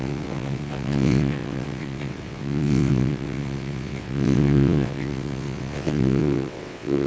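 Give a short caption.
Domestic cat purring.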